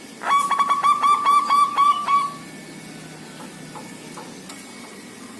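Zebra dove cooing: a quick run of about nine short staccato notes ending in one longer drawn-out note, lasting about two seconds.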